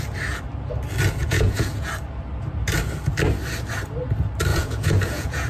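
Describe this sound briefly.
Kitchen knife slicing through an onion on a bamboo cutting board: rasping cuts through the onion, each ending in a sharp knock of the blade on the board, a few times over.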